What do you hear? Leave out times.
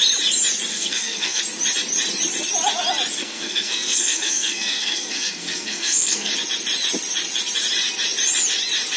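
Small songbirds calling.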